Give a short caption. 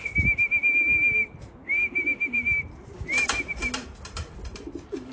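Three drawn-out, slightly warbling whistles in a row, the last one short: a fancier's whistled call to bring racing pigeons down into the loft trap. Pigeons coo softly underneath.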